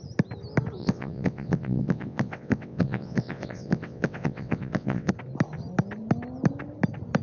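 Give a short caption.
Football being juggled in keepy-uppies: a long, even run of sharp thuds as the ball is struck off the foot again and again.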